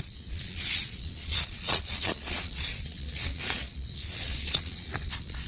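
Termite mushrooms being pulled by hand from loose soil: scattered crackles and rustles of earth and stems. A steady high insect drone runs underneath.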